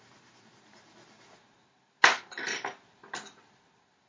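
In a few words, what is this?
pencil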